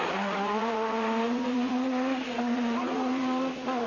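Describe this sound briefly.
Rally car engine at full throttle, its pitch climbing as it revs out and dropping sharply on gear changes and lifts.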